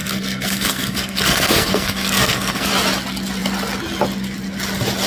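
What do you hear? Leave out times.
Clear plastic wrapping crinkling and rustling as a vacuum unit and its corrugated hose are handled and pulled out of it.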